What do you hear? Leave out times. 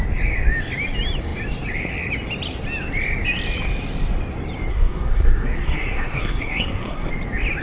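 Many small birds chirping and twittering without pause.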